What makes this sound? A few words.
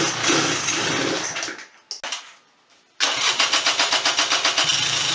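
ATV engine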